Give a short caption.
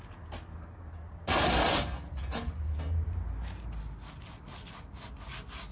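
Kitchen handling sounds from hands, a clay bowl and a baking tray.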